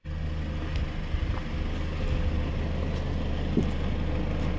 Sound effects > Other mechanisms, engines, machines
clip auto (16)
Auto, Avensis, Toyota